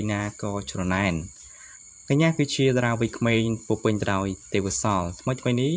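Speech: a voice narrating, with a short pause about one and a half seconds in, over a faint steady high whine.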